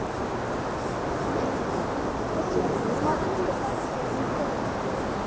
just 7 minuts on the Jurmala beach in september
12 September, 15:40